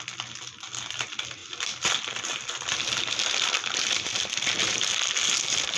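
Packaging crinkling and rustling as it is handled, getting louder from about one and a half seconds in.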